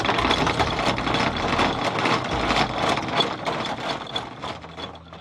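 Electric anchor windlass running, the anchor chain rattling rapidly over the gypsy as it is paid out. The clatter tapers off over the last couple of seconds.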